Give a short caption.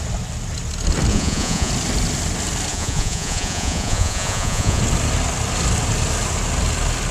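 Argo amphibious ATV's engine running hard as the machine churns through muddy water and climbs out onto a dirt bank, with splashing and a rushing wash over the engine.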